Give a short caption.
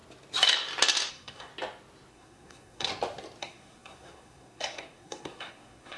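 Plastic LEGO Duplo bricks clicking, knocking and clattering on a wooden floor as they are picked from a pile and pressed together, with a few louder spells of rattling among scattered clicks.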